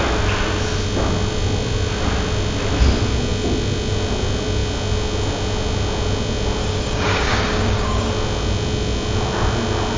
Poznan, Piatkowo district, library entrance - lamp buzz
hypnotic buzz of the lamps in the main hall of the library + distant sounds of the activity in the building